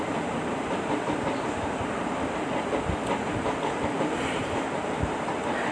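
Steady background noise with a couple of faint, short knocks, and no speech.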